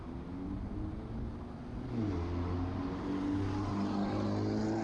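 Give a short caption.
Wind and road rumble while riding a bicycle.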